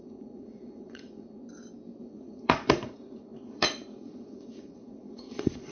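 A metal fork clinking against a bowl about five times, in three clusters: two close together near the middle, a single ringing clink a second later, and two more near the end. A low steady hum runs underneath.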